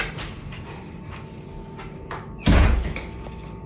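A door shutting with a single heavy thud about two-thirds of the way through, ringing briefly in the room, after a few faint small knocks.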